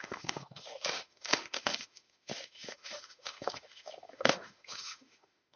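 Cellophane shrink wrap being torn and crinkled off a trading-card hobby box: an irregular run of sharp crackles, with one louder knock about four seconds in.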